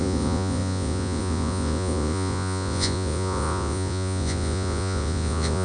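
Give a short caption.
Utility-knife razor blade slicing chips from a wooden walking stick, heard as a few sharp clicks.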